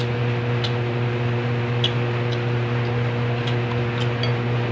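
A steady low electric hum, like a fan motor, with several faint short clicks of a spoon against dishes and of eating.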